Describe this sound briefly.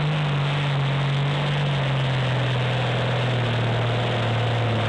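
John Deere 4055 tractor's diesel engine running hard under load as it pulls a sled, its pitch sagging steadily as the engine lugs down.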